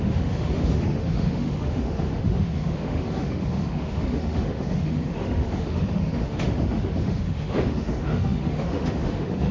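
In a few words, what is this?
freight train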